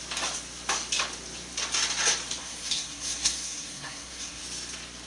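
Light clinks and taps of dishes and kitchen utensils being handled at the stove: several short, faint knocks spread over about four seconds.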